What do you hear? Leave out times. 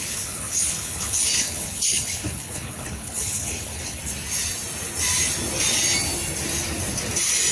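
Freight cars of a passing train rolling by: a steady low rumble and clatter of steel wheels on rail, with high-pitched wheel squeal coming and going as the wheels work through the curve.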